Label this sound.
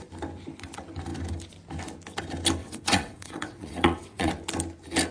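G-clamp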